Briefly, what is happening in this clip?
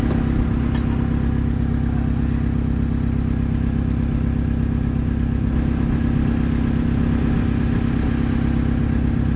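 An engine running steadily at one even speed, its hum holding a single pitch throughout.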